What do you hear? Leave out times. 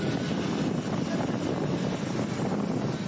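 Steady rumble of a bus's engine and road noise.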